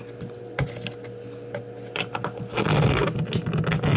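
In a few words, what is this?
screwdriver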